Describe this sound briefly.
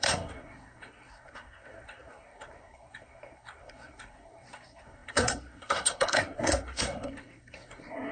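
Sharp clicks and crackles from a 1920s radio receiver's panel jack as the loudspeaker plug is pulled out and pushed back in.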